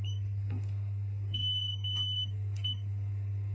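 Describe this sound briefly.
Xiaomi M365 electric scooter beeping its error 21 code.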